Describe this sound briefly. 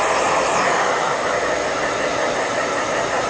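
Handheld hair dryer running steadily, blowing air on a wet small dog's coat.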